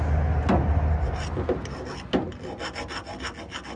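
A file scraping on the cut end of a steel PTO driveshaft tube, taking off the burrs: a few separate strokes, then lighter, quicker scraping. A low rumble fades out in the first second and a half.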